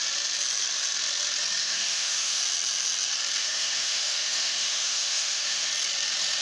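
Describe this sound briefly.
Electric angle grinder running with steel held against its spinning disc, a steady grinding hiss over the motor's hum.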